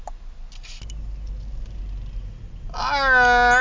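Low, steady rumble of a car driving, heard inside the cabin, starting about a second in after a couple of faint clicks. About three seconds in, a woman's voice draws out a long "y'all" on a held pitch that falls away at the end.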